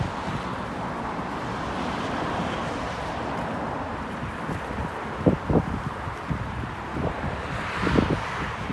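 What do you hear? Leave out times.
Steady road traffic from a multi-lane road, picked up by an iPhone X's microphone.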